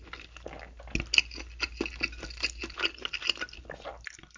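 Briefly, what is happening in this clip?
Close-miked mukbang eating sounds: wet, slippery chewing and slurping of saucy wide glass noodles and soy-braised chicken (jjimdak), with many small sticky clicks throughout.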